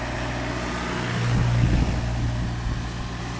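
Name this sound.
jet airliner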